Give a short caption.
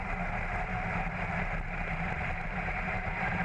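Cessna 152's four-cylinder Lycoming engine and propeller running at full takeoff power during the ground roll on a grass strip, the engine note rising slowly as speed builds.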